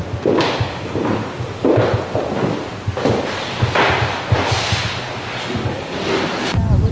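Footsteps knocking on a wooden floor, about seven hollow steps at walking pace. Near the end the sound gives way to a low wind rumble on the camcorder microphone.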